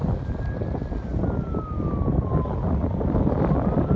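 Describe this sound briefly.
Emergency vehicle siren wailing, rising and falling slowly in pitch through two long cycles, over a steady low rushing noise.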